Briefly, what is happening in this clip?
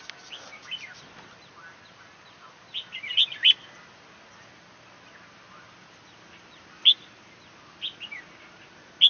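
Red-whiskered bulbuls giving short, sharp chirping call notes at irregular intervals, some single and some in quick clusters of two or three.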